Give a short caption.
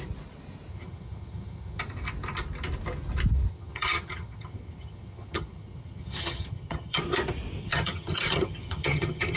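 Scattered clicks, taps and light knocks of hand tools and small parts being handled and fitted against a golf cart's metal front frame.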